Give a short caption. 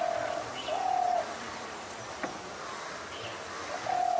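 A bird calling: two pairs of short, steady hooting notes.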